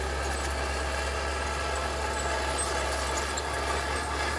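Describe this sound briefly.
Mini bulldozer's engine running steadily, with a high squeal carried over the low engine hum.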